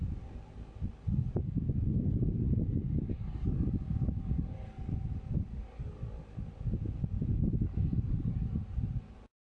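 Air buffeting the phone's microphone: a rough low rumble in irregular gusts, with a faint steady hum beneath, stopping abruptly near the end.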